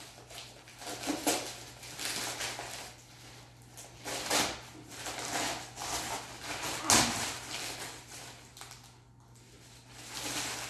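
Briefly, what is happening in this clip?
Newspaper and brown-paper wrapping torn and crumpled by hand in irregular rustling bursts.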